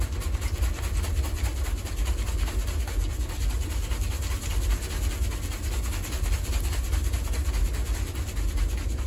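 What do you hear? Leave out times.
Fingers vigorously scrubbing a shampoo-lathered head of hair: a continuous squishy, crackling rustle of foam worked through wet hair, with a constant low rumble underneath.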